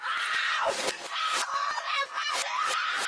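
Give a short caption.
A boy screaming and shouting in a strained, high voice, played backwards, so the screams fall away in pitch several times. Sharp knocks, typical of a computer keyboard being struck, come in among the screams.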